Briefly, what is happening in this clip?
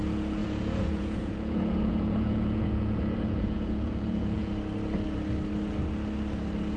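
Small motorboat's outboard motor running steadily at speed, a constant engine drone over the rush of water from the wake.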